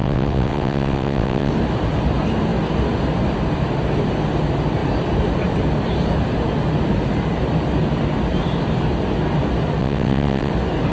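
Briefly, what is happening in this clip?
Steady, dense rumble and rush of a large wildebeest herd stampeding down a riverbank and churning through the water: hooves, bodies and splashing mixed into one continuous noise.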